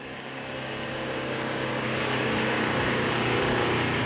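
Mitsubishi L200 pickup's engine running while driving over dune sand, mixed with wind noise. The sound grows steadily louder over a few seconds.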